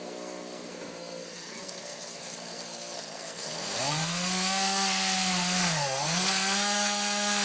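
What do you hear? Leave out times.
Gas chainsaw idling.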